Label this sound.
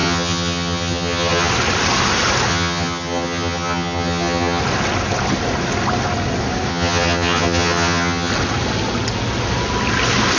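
boat on water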